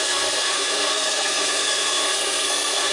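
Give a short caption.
WEN BA3959 9-inch belt-driven benchtop band saw ripping a split of firewood lengthwise under load: a steady rasping of the blade through the wood over the motor's hum.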